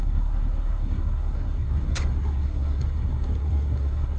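Western Star truck's diesel engine running steadily at low speed, a deep, even sound heard from inside the cab, with one brief sharp high click about two seconds in.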